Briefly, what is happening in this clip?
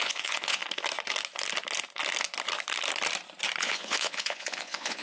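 A Lego minifigure blind-bag foil packet crinkling continuously as it is opened and shaken out. Small plastic Lego pieces drop onto the table among the crinkling.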